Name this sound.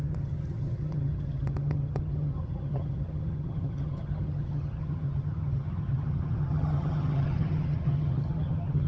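car engine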